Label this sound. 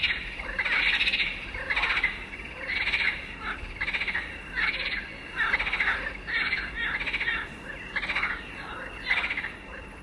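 animal calls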